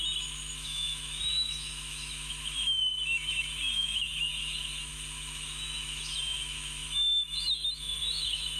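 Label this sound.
birds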